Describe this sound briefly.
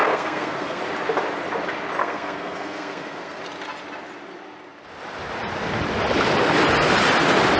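Hitachi 210 excavator's diesel engine running.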